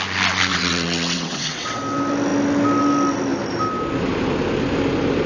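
Heavy vehicle's engine running with a backup alarm beeping three times, about a second apart, while it reverses.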